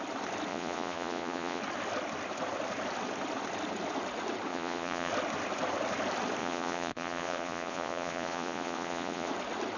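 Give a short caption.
A shallow creek running over rocks, a steady rush of water.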